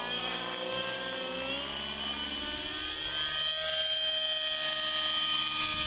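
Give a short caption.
Nitro-engined RC helicopter flying aerobatics, its engine and rotor whine rising and falling in pitch with the manoeuvres.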